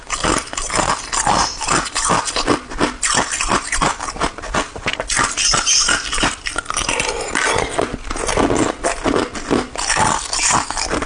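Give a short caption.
Hard, clear ice cubes being bitten and chewed, close to a clip-on microphone: a dense, continuous run of sharp crunches and cracks.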